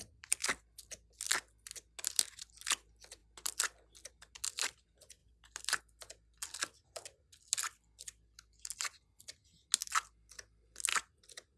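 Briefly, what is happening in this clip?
Plastic makeup palettes crackling and clicking as the pieces are pressed and popped out of their wells.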